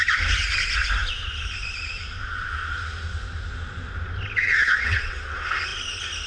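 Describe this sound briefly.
Go-kart running flat out with a steady high whine.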